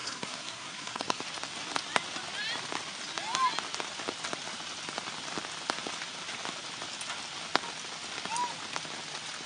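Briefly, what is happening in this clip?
Steady heavy rain hissing on surfaces, with sharp drips landing close by. A baby macaque gives four short, high whimpers over it, each rising and falling in pitch.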